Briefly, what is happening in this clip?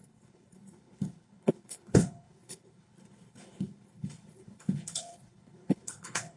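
Scattered small clicks, taps and clinks from a mic adapter module and hex key being handled and fitted to a monitor arm's head.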